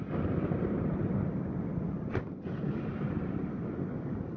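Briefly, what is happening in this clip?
Aerial fireworks shells bursting with sharp bangs.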